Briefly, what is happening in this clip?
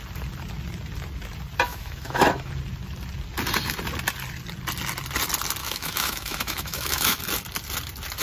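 Steady rain on a tarp, with stretches of crackling and rustling.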